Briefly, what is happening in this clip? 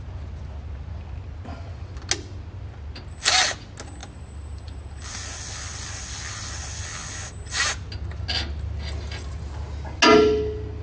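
Worm-drive hose clamp being fitted and tightened on a steel suspension link.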